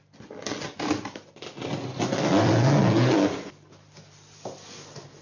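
A taped cardboard box being opened by hand: rustling and scraping of the cardboard flaps, with a longer tearing rip of tape and cardboard about two seconds in, the loudest part, followed by quieter handling of the flaps.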